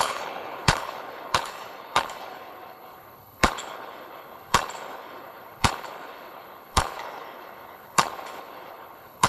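SIG Sauer P322 .22 LR pistol firing unsuppressed, ten shots: four quick ones about two-thirds of a second apart, then a slower string about one a second, each followed by a short echo.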